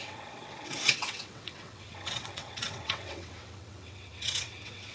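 Scissors snipping cardstock: several short, separate snips, the loudest about a second in.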